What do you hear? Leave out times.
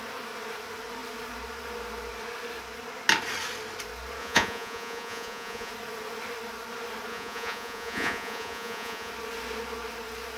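Honeybees buzzing in a steady drone, with a few sharp knocks cutting through it.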